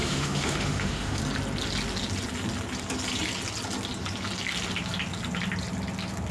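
Gram-flour-battered prawn chops deep-frying in a wok of hot oil: a steady sizzle with scattered crackling pops.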